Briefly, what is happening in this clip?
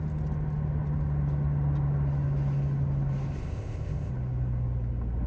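A car's engine hum and road rumble heard from inside the cabin while driving, the hum drifting gently up and down in pitch with speed.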